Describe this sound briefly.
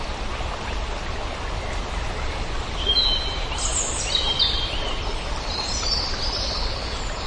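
Birds chirping in short, high calls that come in scattered clusters, over a steady background hiss.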